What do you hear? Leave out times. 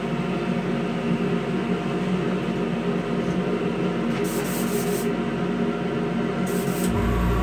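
Spray booth fan and airbrush compressor running with a steady hum.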